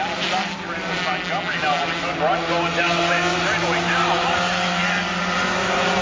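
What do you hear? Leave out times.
A pack of four-cylinder stock cars racing on a short oval, several engines running hard at high revs together.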